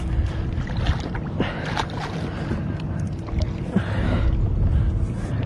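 A large black drum splashing and swirling at the water's surface as it is drawn up to the landing net, a run of short irregular splashes over a steady low rumble of wind and water.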